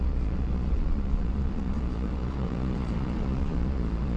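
Ford Transit minibus heard from inside its passenger cabin: a steady low engine and road rumble.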